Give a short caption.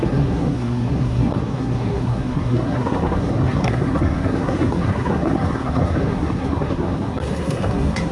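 Spicy fish braise boiling in a frying pan, bubbling steadily.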